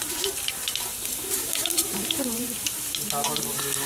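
Cumin seeds and urad dal frying in a little oil in a black iron kadai, sizzling with frequent sharp pops and crackles.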